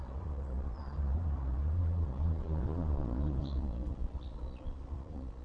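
Outdoor ambience: a low rumble that swells about two seconds in and then fades, with short high bird chirps scattered throughout.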